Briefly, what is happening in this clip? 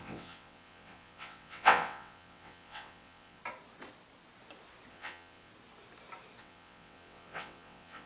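A cat moving about inside a wooden cat house.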